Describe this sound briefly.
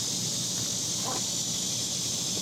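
Steady, high-pitched chorus of singing insects, unbroken throughout.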